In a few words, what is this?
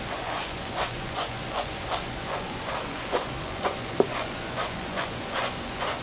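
cat brush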